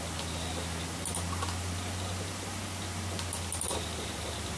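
Light clicks at a computer: a pair about a second in and a quick run of four near the end, over a low steady hum.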